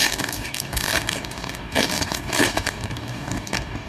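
Wrapper of a baseball trading-card pack being torn open and crinkled by hand, in about five short rustles, the loudest about two and a half seconds in.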